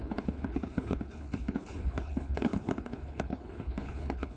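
Aerial fireworks display: a rapid, irregular string of sharp bangs and crackles from bursting shells, several a second, over a steady low rumble.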